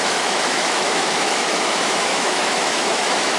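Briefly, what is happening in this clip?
Steady rushing of water pouring through the openings under a canal bridge, a constant hiss with no pauses or changes in level.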